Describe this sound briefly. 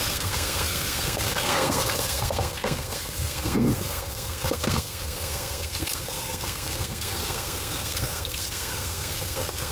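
Tap water pouring steadily into a stainless-steel bowl of leafy greens in a steel sink while hands swish and rinse the leaves. A few sharp knocks and splashes break in.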